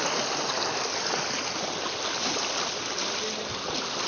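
Muddy floodwater running fast across a road, a steady, even rush of flowing water.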